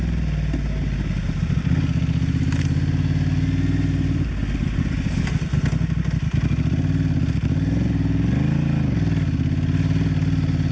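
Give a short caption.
Honda Transalp XL750's parallel-twin engine running as the motorcycle is ridden off-road, its pitch rising and falling with the throttle. A few sharp knocks come from the bike over rough ground.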